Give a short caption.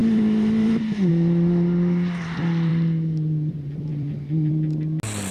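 Peugeot 206 rally car driven flat out: its engine is run at high revs, with the pitch stepping and dipping at gear changes.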